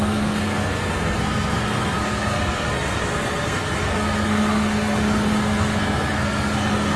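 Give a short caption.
Fish-processing line machinery running: a loud, steady mechanical drone with a constant low hum.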